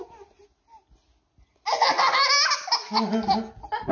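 A baby's loud burst of belly laughter about two seconds in, with a lower voice laughing after it, and a sharp thump near the end.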